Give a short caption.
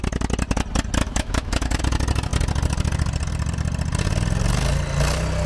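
Honda GX690 V-twin gas engine of a Stag WL322 mini skid steer starting and running with a rough, uneven beat.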